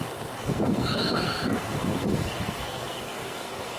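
A short, faint run of animal calls about a second in, with a fainter call shortly after.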